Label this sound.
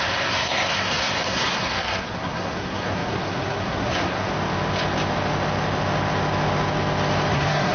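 wood chipper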